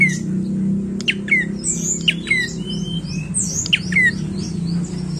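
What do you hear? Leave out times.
Caged tailorbird (prenjak coki) calling.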